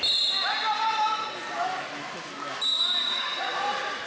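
Many people's voices overlapping in a large, echoing gym hall: coaches and spectators calling out during a wrestling bout. Two short, thin, high-pitched squeaks stand out, one just after the start and one about three seconds in.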